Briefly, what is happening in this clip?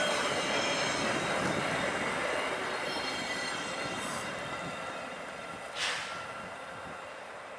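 VIA Rail passenger train, a P42DC Genesis diesel locomotive hauling four LRC cars, approaches, runs past and slows on arrival, with a high squeal from the wheels and brakes.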